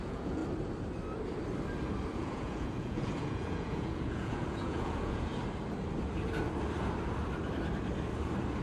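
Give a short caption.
Freight cars (lumber-laden centerbeam flatcars and tank cars) rolling past, their steel wheels running on the rails in a steady rumble that grows louder.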